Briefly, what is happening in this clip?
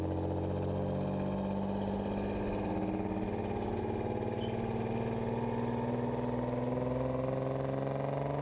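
Detroit Diesel 12V71 two-stroke V12 diesel in a Kenworth W900A running under load, heard through its straight exhaust stacks.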